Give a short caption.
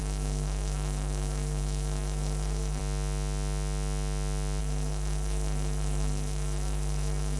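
Steady electrical mains hum: a low buzz with a stack of even overtones and no speech or other sound over it.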